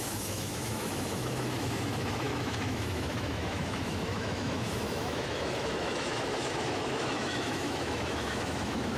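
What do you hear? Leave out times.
Long double-stack intermodal container train rolling past, its well cars' wheels running steadily and loudly on the rails.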